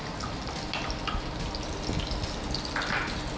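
Chopped onions and carrots frying in oil in a steel kadai, a steady sizzle with a few short clicks of a spatula against the pan.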